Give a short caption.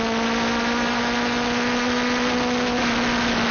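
Sport motorcycle engine heard on board at track speed, its pitch climbing through the revs and dropping at each gear change.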